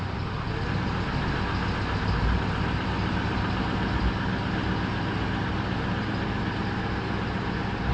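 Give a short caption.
Rebuilt police car's engine running at idle, a steady sound.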